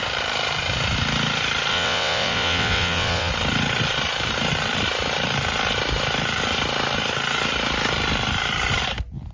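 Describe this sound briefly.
Makita cordless rotary hammer running with its bit down into the frozen water trough, chipping and breaking up thick ice. It runs in three long bursts.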